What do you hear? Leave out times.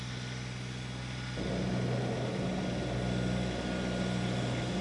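Kubota BX1850 compact tractor's three-cylinder diesel engine running steadily.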